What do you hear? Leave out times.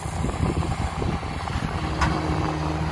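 Kubota DC-105X combine harvester running as it drives closer, a steady diesel engine hum with machinery noise that grows louder.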